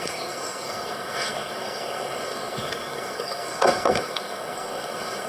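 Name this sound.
knock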